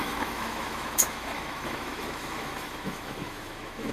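City bus engine idling with a steady low hum while the bus stands at a stop. There is a short click about a second in.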